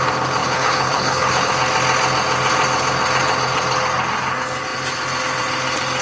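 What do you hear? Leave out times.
Steady mechanical hum of an engine or motor running.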